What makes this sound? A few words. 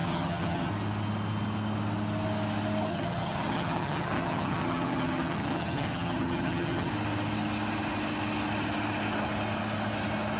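excavator engine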